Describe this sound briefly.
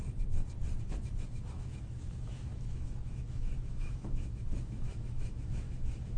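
Metal scraping tool rubbing over oiled skin in quick, repeated strokes (gua sha–style soft-tissue scraping), with a low steady hum underneath.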